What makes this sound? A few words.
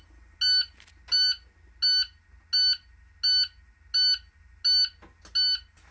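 warning buzzer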